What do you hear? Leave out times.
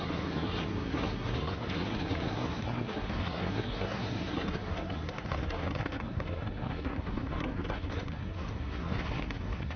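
Rental kart's air-cooled single-cylinder engine running hard at racing speed, with heavy wind noise buffeting the onboard camera.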